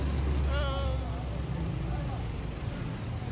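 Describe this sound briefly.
Street traffic: the engines of a minibus and motorcycles running in a slow, crowded street, with people's voices in the background.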